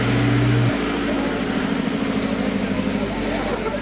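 Small box truck's engine running as it drives past and away up a dirt driveway, its sound slowly fading; a deep steady hum drops out about a second in.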